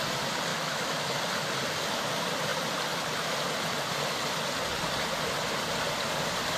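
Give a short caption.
Mountain stream running: a steady, even rush of water.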